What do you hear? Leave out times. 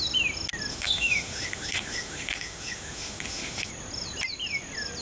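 A steady insect chorus.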